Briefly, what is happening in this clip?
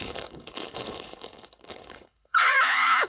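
Clear plastic bags holding yarn cakes crinkling and crackling as they are handled.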